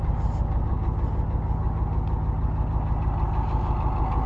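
Ford 6.9-litre IDI diesel V8 idling steadily.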